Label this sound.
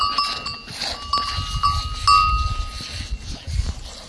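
goat bell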